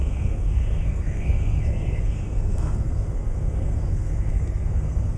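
Birds chirping a few short calls over a steady low outdoor rumble, with one sharp click about two and a half seconds in.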